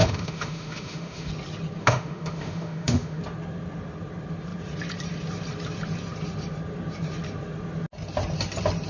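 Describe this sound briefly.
A wire whisk stirring and scraping in a stainless steel saucepan, working milk into a flour roux for béchamel sauce, with scattered sharper clinks of the whisk against the pan over a steady low hum.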